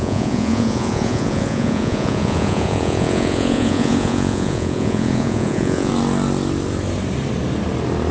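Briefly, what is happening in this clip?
Several quarter midget race cars with single-cylinder Briggs & Stratton Animal engines running laps on a dirt oval, the engine pitch rising and falling again and again as cars come past and go around.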